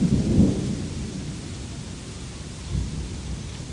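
Thunder rumbling: a low roll swells in just after the start, is loudest within the first second, then dies away, with a smaller second rumble about three seconds in, over a steady hiss of rain.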